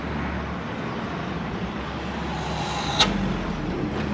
Cl., Bogotá, Colombia - Paisaje Urbano
Trafico de carros por una avenida principal, se logra escuchar el pasar de carros, motos y camiones, además de percibir los sonidos de frenos y pitos